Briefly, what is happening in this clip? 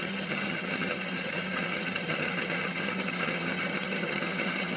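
Flux-core MIG welding arc crackling steadily as a Hobart Handler 140 runs Harbor Freight Vulcan 0.035 flux-core wire.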